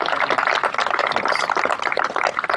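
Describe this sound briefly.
Audience applauding.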